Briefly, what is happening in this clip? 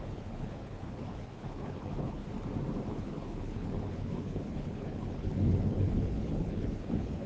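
Distant thunder over steady rain, heard through a half-open window.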